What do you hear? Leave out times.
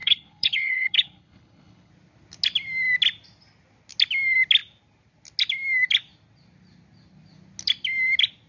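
Caged tailorbird calling.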